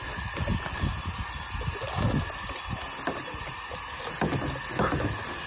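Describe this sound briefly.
Water spraying steadily from a hose nozzle onto a fish and a fish-cleaning table, with a fillet knife working through the fish and soft handling sounds.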